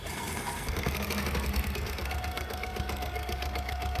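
Sail loft sewing machine stitching at a fast, even rate, about seven stitches a second, from about a second in, with a steady motor whine. It is sewing down the tape on a headsail repair.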